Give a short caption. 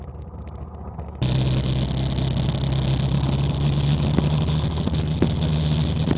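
Small 125cc single-cylinder four-stroke mini bike engine running at low revs.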